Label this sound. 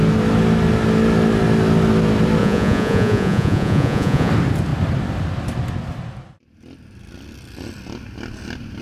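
ATV engine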